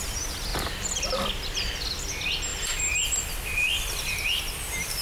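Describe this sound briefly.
Small birds chirping and singing in short repeated notes over a steady low rumble of wind, with a few faint knocks.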